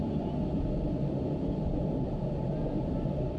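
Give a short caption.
Steady, muffled low rumbling noise with almost nothing above the low range and a few faint knocks: a faulty audio recording rather than clear match sound.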